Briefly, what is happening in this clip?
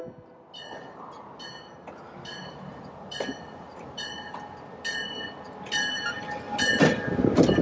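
Air horn of a Great Northern-painted EMD F7 diesel locomotive, heard from inside the cab.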